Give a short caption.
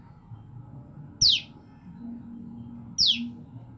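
Female common tailorbird calling.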